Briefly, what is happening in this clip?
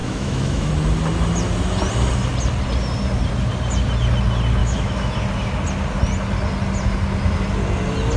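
A steady low engine drone.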